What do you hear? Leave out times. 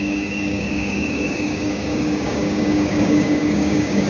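ČD class 362 electric locomotive running light at low speed past the platform while shunting.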